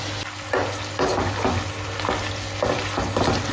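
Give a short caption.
Pork, potato and tomato pieces sizzling in oil in a non-stick wok.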